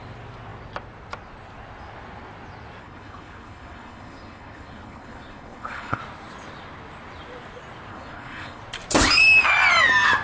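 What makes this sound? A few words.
scream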